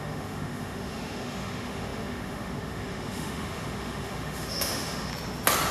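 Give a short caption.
Badminton rackets hitting a shuttlecock during a rally.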